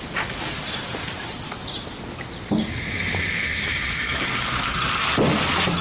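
Small bird chirps over a quiet background with a sharp knock, then a hissing swell builds in about halfway through and holds, broken by a heavy thud near the end.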